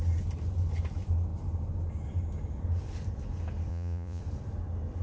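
Steady low rumble of a car's engine and tyres, heard from inside the cabin while the car moves slowly.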